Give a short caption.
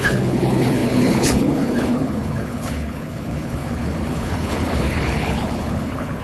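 Road traffic on a hill road: the engines of several passing vehicles swell and fade one after another.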